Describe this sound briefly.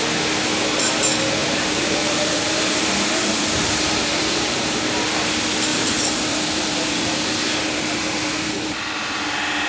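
Knife-blade grinding machines running with a steady hum and hiss, broken by a few short clicks.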